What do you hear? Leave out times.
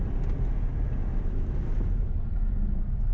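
Audi R8's V10 engine running under way, heard from inside the cabin as a steady low rumble with a droning engine note.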